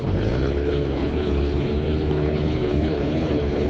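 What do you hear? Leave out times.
Kawasaki KLX110's small four-stroke single-cylinder engine revving up and falling back again and again under hard throttle on a motocross track, the pitch climbing and dropping through the gears.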